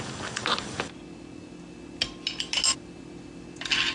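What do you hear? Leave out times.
Clam shells clinking and clattering against a ladle and a ceramic bowl as steamed clams are ladled out.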